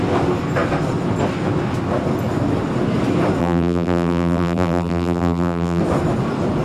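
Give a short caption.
Tram running along the track, heard from on board: a steady running noise of wheels on rails and motor, with a few faint clicks.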